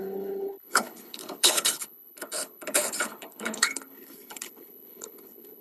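A steady hum that cuts off about half a second in, then a run of sharp metallic clicks and clinks from loose suspension parts being handled, fading to faint rustling near the end.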